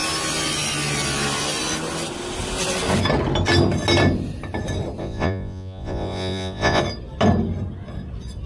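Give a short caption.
Metalworking sounds.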